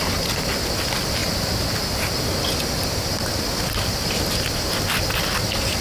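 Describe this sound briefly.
Steady high-pitched drone of an insect chorus.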